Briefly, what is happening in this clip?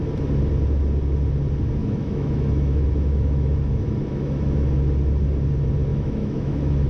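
Flight-deck drone of a de Havilland Canada Dash-8-100's twin turboprop engines and propellers in flight.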